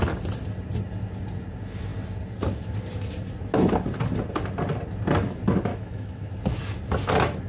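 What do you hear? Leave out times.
Scattered light clicks and knocks of foil-wrapped chocolates and clear plastic bins being handled as chocolates are picked out and set on a tray.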